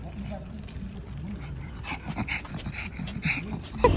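A small dog sniffing hard at a wall, a rapid run of short quick sniffs in the second half, over faint background voices.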